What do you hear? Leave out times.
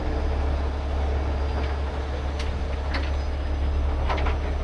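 Half-inch grade 10 recovery chain clinking and rattling as it is handled and rigged to the overturned truck's frame, over a steady low hum.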